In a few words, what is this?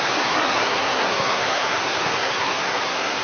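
ambient noise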